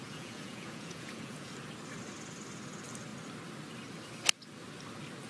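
A golf club striking the ball on a full fairway swing: a single sharp crack of impact about four seconds in, over low steady outdoor background noise.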